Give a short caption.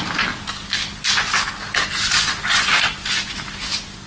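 Thin notebook paper rustling and brushing as pages are handled and smoothed flat by hand.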